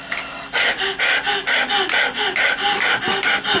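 A person making rapid, rhythmic breathy vocal sounds, short voiced 'huh'-like bursts about three a second, rather than words.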